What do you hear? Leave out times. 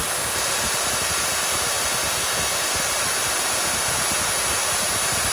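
Bare universal motor with its plastic fan housing running steadily at full speed: a loud, even rush of air with a thin, steady high whine.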